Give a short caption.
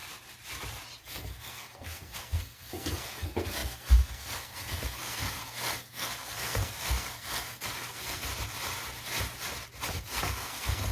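Raw pork being massaged by hand to work in salt, pepper and garlic: a steady run of irregular rubbing and crinkly scrunching.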